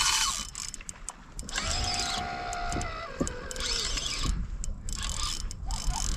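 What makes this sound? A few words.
fishing reel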